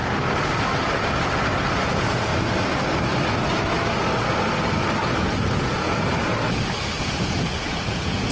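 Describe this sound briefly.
Forestry fire trucks' engines running, a steady low rumble mixed with noise.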